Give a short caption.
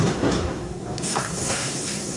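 Kitchen food-preparation sounds: scattered clicks and clinks of a metal spoon, a ceramic bowl and other dishes, some sharper and louder than others, over a steady low hum.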